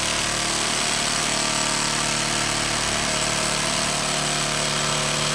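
Milwaukee M12 Fuel brushless impact driver running steadily under load, hammering against a hydraulic pressure-test rig as the pressure builds.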